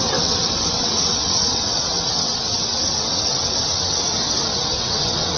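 Steady, even chorus of insects singing in the summer grass and weeds, high-pitched and unbroken, over a low steady rumble.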